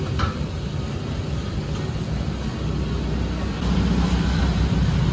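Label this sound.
traffic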